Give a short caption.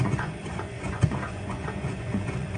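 AEG Öko-Lavamat 6955 Sensorlogic front-loader tumbling a load of whites in the main wash: the drum motor starts, runs with a steady hum while water sloshes and the wet laundry flops inside the drum.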